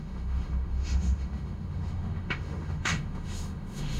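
Chalk scratching and tapping on a chalkboard as a word is written, with one sharp tap about three seconds in.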